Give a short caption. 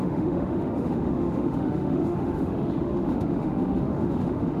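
Steady low drone inside the passenger cabin of a Boeing 737-800 in flight: its CFM56-7B turbofan engines and the airflow over the fuselage.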